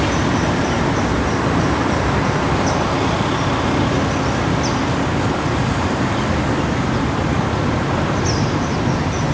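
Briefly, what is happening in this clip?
Road traffic from combustion-engine cars, taxis and a bus passing through a city junction: a continuous mix of engine and tyre noise.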